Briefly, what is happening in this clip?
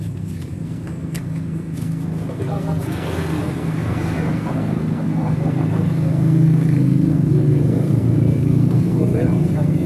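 A motor vehicle engine runs nearby with a steady low hum.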